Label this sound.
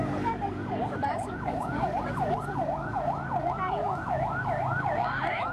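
siren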